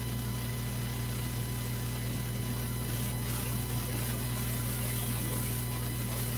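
Steady low electrical hum with quiet room tone and a few faint, thin steady tones above it; nothing else stands out.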